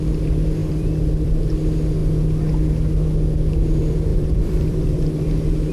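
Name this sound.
motor hum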